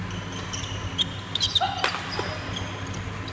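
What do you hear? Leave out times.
Badminton rackets hitting the shuttlecock in a doubles rally: sharp cracks.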